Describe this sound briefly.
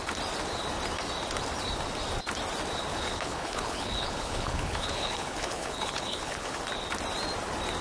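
Steady rain pattering on a canvas tent.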